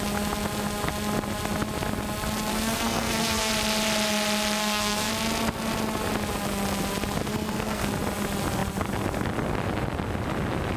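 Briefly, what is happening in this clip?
Quadcopter drone's motors and propellers whirring steadily, their whine wavering in pitch a couple of times as the drone manoeuvres, with wind rushing over the microphone.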